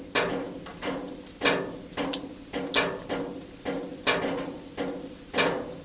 Gembloux, Belgique - Drops
In an underground mine, agressive drops falling on a sheet metal.